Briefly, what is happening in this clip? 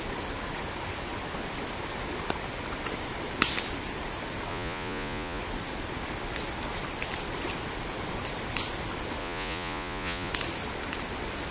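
Insects trilling steadily at a high pitch. A handful of sharp clicks and knocks come and go as a bamboo tube is handled and meat is pushed into it.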